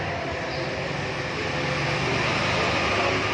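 Steady background noise: a low hum with hiss and no distinct events.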